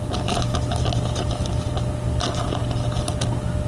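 Trading cards and a foil pack wrapper being handled: scattered light clicks and rustles, with a sharper click about two and a half seconds in.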